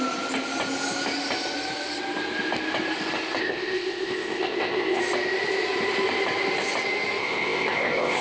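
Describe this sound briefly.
Seibu 2000-series electric train accelerating away from a station.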